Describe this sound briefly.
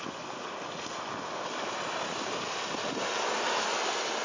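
Electric speedboat planing past at speed.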